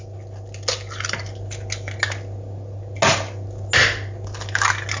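Eggs being cracked into a plastic mixing bowl. Two sharp knocks of eggshell a little over three seconds in, about half a second apart, among small crackles and clicks of shell breaking and being pulled apart.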